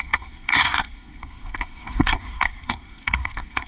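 Mountain bike rattling over a rough dirt trail: irregular sharp clacks and knocks from the bike, over a low rumble, with a brief hiss about half a second in.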